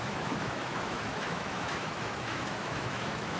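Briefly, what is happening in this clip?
Hail and heavy rain falling hard onto pavement during a severe hailstorm: a loud, dense, steady hiss of countless small impacts.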